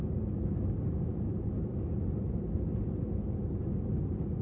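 Steady, low cabin drone of an Airbus A321 climbing after takeoff: engine and airflow noise heard from inside the passenger cabin.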